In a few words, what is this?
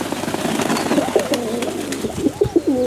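pigeon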